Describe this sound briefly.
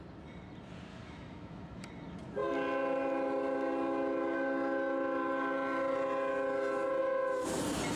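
CSX freight locomotive's air horn sounding a multi-note chord for the crossing.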